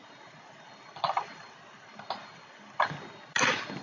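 Five short, sharp clicks from someone working a computer at the desk: a close pair about a second in, two single ones, and the loudest just before the end.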